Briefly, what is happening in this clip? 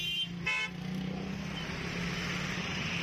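Vehicle horns honking in street traffic.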